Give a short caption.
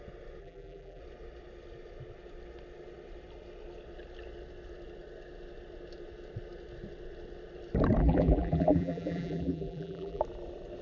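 Underwater sound from a head-mounted camera inside an aquarium tank.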